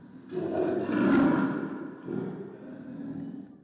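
Black panther (melanistic leopard) growling: one long rough growl swells about half a second in and fades by two seconds, then a shorter, weaker one follows. The animal is restless and unsettled in its new enclosure.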